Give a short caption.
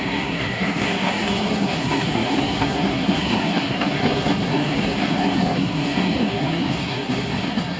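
Covered hopper cars of a CSX freight grain train rolling past at close range: a steady, loud rumble of steel wheels on rail that swells and eases slightly as the cars go by.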